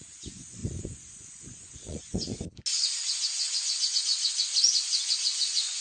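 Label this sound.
insects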